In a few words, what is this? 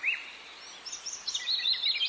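songbird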